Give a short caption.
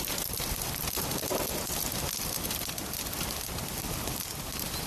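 Water lapping and rippling at the surface: a steady hiss with many irregular small splashes and crackles.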